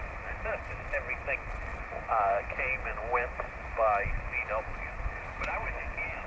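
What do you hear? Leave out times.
Yaesu FT-817ND transceiver's speaker playing the amateur band: a steady, thin-sounding hiss of band noise with weak, garbled voices of distant stations fading in and out.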